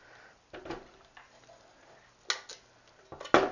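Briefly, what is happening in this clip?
Plastic packaging rustling and crinkling in irregular bursts while it is handled.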